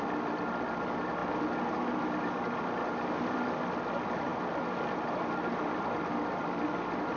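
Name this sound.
outboard motor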